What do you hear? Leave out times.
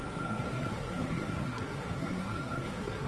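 Boeing 777-200 jet engines heard from inside the cabin.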